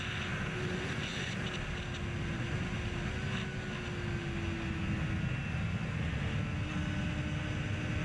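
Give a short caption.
Honda CBR600RR's inline-four engine running at sustained road speed, its note holding fairly steady and dipping and rising slightly with the throttle, under heavy wind noise on the microphone.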